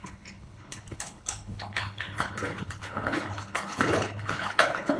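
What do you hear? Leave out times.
Cats eating dry kibble from a plastic bowl and a stainless steel bowl: irregular crunching, with the bowls clinking and scraping on the hard floor.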